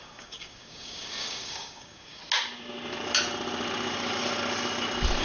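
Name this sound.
scroll saw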